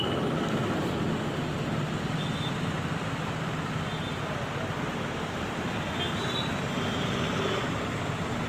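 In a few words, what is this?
traffic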